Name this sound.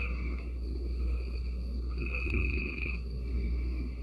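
frog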